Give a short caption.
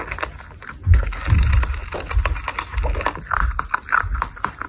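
A Basenji eating dry kibble from a stainless steel bowl, with many rapid, irregular crunches as she chews.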